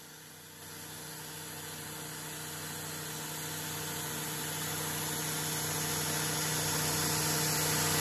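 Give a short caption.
Milling machine spindle running a five-flute solid carbide end mill at 1700 RPM through a notch cut in a metal part, with a steady hiss of coolant spray over a low, steady hum.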